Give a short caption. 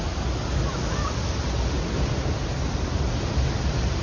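Waterfall plunging down a cliff face, a steady heavy rush of falling water with a deep rumble underneath.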